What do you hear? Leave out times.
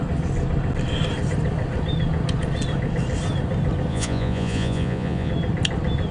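Crisp clicks and crunches of crispy fried meat being torn apart and chewed, over a steady low hum.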